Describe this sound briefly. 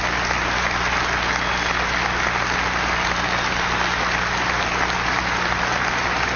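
Large indoor audience applauding steadily for nearly half a minute.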